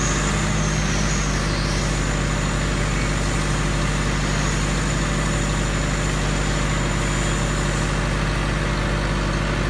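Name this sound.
diesel generator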